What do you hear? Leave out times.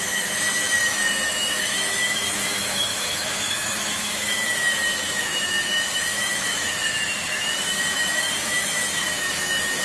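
Blade mSR micro RC helicopter hovering: its electric motors and rotors give a steady high whine that drifts gently up and down in pitch as the throttle changes, over the even airy rush of a 55 W standing fan.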